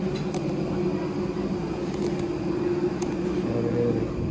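Steady drone of parked jet airliners at the gate, a low rumble with a constant mid-pitched tone, heard through the terminal glass.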